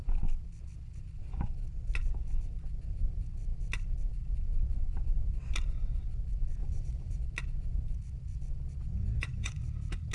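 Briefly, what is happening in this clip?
Paintball marker shots popping here and there, a dozen or so single shots and quick pairs, over a steady low wind rumble on the action camera's microphone.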